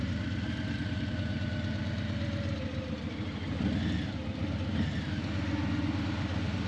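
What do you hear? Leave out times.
Harley-Davidson Breakout 117's Milwaukee-Eight 117 V-twin running through Vance & Hines Eliminator 300 slip-on exhausts.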